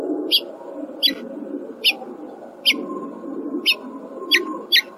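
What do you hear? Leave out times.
House finch chirping: dozens of short, sharp chirps at irregular intervals over a low, steady background rumble.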